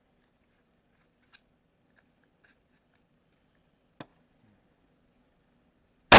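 Homemade gunpowder-loaded multi-barrel pistol firing: one loud, sharp blast about five and a half seconds in, after a couple of faint clicks.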